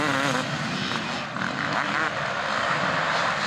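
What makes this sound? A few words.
motorcycle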